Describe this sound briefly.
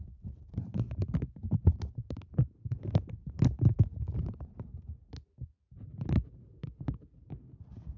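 Clear plastic film crinkled and squeezed by hand close to the microphone: sharp crackles over heavy low rumbling handling noise.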